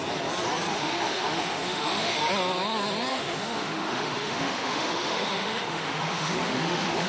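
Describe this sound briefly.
Several small two-stroke petrol engines of 1:5-scale off-road RC buggies racing together, buzzing and revving up and down in overlapping high-pitched whines as the cars accelerate and slow for corners.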